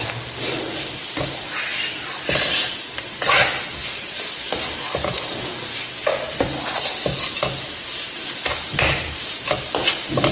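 Wooden spatula stirring and scraping a thick mixture of semolina, figs and sugar around a kadai, with a soft sizzle of ghee frying underneath on a low flame. Now and then the spatula knocks sharply against the pan.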